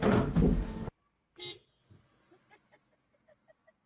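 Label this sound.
car horn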